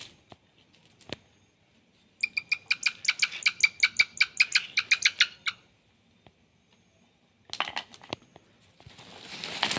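Hawk calling: a rapid series of about twenty sharp, evenly spaced notes, about six a second, for some three seconds. Near the end comes a two-second burst of rustling noise.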